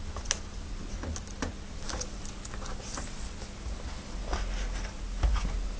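Hands connecting and handling a laptop display panel and its display cable: a scattered series of small, light plastic-and-metal clicks and taps, a little louder about one and a half seconds in and again near the end.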